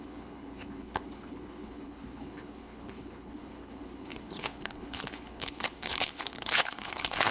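A trading-card pack's wrapper is crinkled and torn open in a dense run of crackles, starting about four seconds in. Before that there is only a low steady room hum and a few soft clicks.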